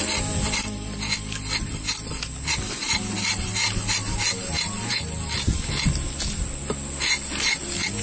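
A curved rubber-tapping knife scraping into the bark of an untapped rubber tree in short, quick strokes, about two or three a second. The blade is cutting a vertical centre line through the bark to mark the halves of a new tapping panel.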